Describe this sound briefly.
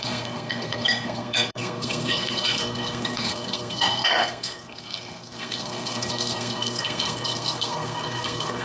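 A metal spoon stirs and scrapes through thick binignit porridge in a ceramic bowl, with scattered clinks of the spoon against the bowl as she eats.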